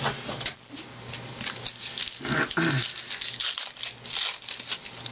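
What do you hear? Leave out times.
Foil wrapper of a baseball card pack crinkling and tearing as it is opened and the cards are handled.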